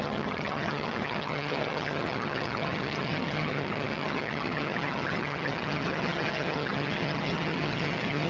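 Pool water sloshing and splashing close to a microphone held at the surface as a swimmer moves through it: a steady rush with scattered small splashes and some wind-like buffeting.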